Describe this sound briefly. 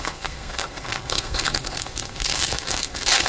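2024 Bowman Baseball trading-card pack wrappers being torn open and crinkled by hand, in irregular bursts.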